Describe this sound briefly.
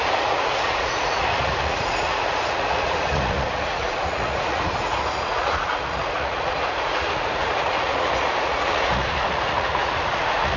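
Freight train cars rolling past at steady speed, a continuous rumble with the wheels clicking over the rail joints.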